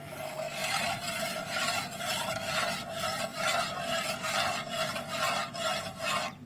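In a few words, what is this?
stirring spoon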